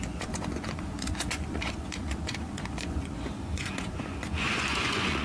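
Small plastic clicks and taps as an HO scale model boxcar is handled onto the track, its wheels and coupler knocking against the rails and the next car, with a short rustling scrape about three-quarters of the way through.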